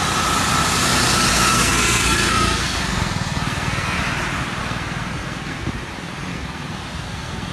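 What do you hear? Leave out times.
Road traffic: a steady flow of cars and motorcycles passing on a multi-lane road, engines and tyres.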